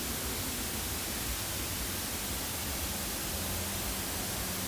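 Steady hiss of static noise, even and unchanging, with a low rumble beneath it.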